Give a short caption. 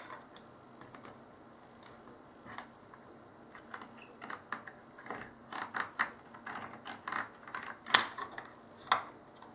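Small irregular clicks, taps and scrapes of a soldering iron and screwdriver on a circuit board as a DIP chip is heated and levered loose.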